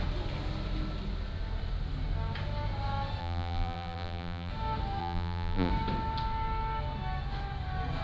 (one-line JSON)
{"title": "Lanyu Airport, Taiwan - At the airport", "date": "2014-10-28 13:41:00", "description": "At the airport", "latitude": "22.03", "longitude": "121.54", "altitude": "13", "timezone": "Asia/Taipei"}